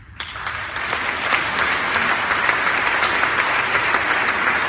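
Audience applause breaking out about half a second in, a dense patter of many hands clapping that builds quickly and then holds steady.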